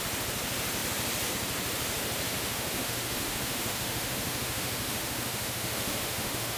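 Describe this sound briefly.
A river in flood rushing through whitewater rapids over bedrock, a loud, steady rush of water. The river is running high, washing over rock that is normally out of the water.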